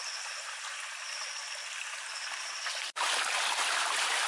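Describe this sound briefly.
Water running and trickling from small spouts in a miniature mud dam and streaming down a dug channel into flooded toy rice paddies.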